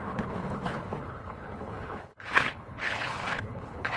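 Wet concrete sliding out of a tipped wheelbarrow and worked with a shovel, then, after a cut, a hand trowel scraping over the fresh concrete in a few short strokes.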